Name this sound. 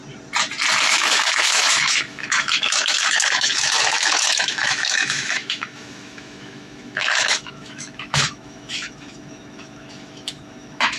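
plastic bag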